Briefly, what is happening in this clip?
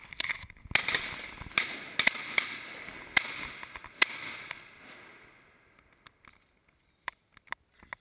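Duck quacking.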